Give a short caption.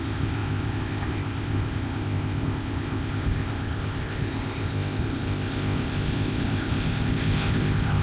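Diesel locomotives of an approaching train.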